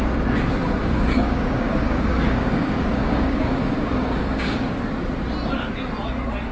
Jingtong St., Pingxi Dist., New Taipei City - the station
Pingxi District, New Taipei City, Taiwan, 13 November